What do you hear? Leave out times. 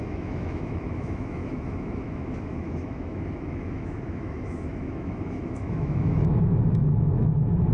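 Steady in-flight cabin drone of an Airbus A350-900, the hum of engines and rushing airflow heard inside the cabin.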